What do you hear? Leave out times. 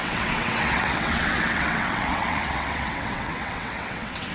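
Street traffic noise.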